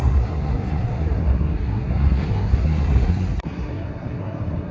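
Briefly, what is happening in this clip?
Steady low rumble of a boat's engine under way, with wind noise on the microphone.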